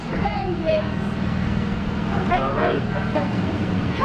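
Indistinct voices talking over a steady low hum of street traffic.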